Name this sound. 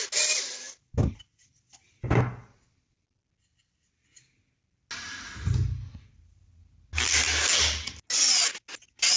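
power drill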